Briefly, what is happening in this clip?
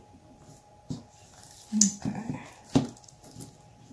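Smooth stones being picked up, set down and slid about on a paper-covered cutting mat: scattered light knocks and rustles.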